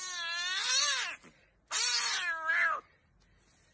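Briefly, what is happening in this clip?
Kitten meowing: four long, drawn-out meows that rise and fall in pitch, with short pauses between them.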